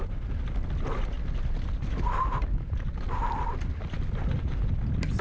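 Mountain bike rattling and clattering down a rough dirt-and-rock descent, over a heavy low rumble of wind buffeting the camera's microphone. A few short high squeaks come through, and a cluster of sharp knocks comes near the end.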